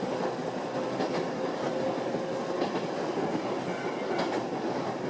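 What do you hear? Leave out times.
Yoro Railway electric train running at steady speed, heard from inside the rear car.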